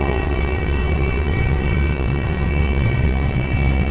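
An alarm sounding continuously as several steady, unchanging high tones over a low hum.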